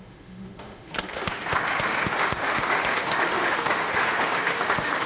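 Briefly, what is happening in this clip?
Audience applauding: a quiet pause.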